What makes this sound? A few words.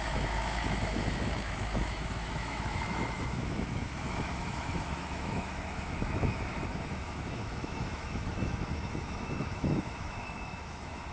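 truck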